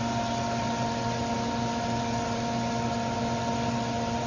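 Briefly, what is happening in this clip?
Chicken pieces deep-frying in a pot of hot oil: a steady sizzle with a constant hum under it.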